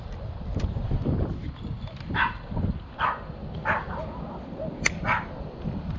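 A dog barking repeatedly, several short barks spread through the second half, over a low rumble of wind on the microphone.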